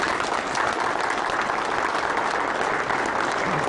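Audience applause: many people clapping at once, at an even level.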